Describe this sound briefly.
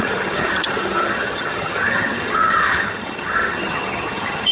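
Outdoor ambience of a steady high insect drone, with scattered bird calls and faint clicks.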